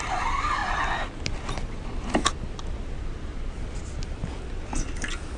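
A cat chewing on a small raw fish. There is a crunchy, rustling burst about a second long near the start, then scattered crunches and clicks.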